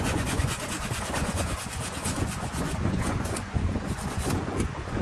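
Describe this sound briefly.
A thin hand saw blade rasping through the wooden waste block at the base of a turned bowl on a lathe, parting it off.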